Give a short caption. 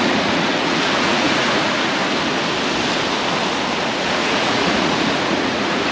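Surf washing onto a sandy beach.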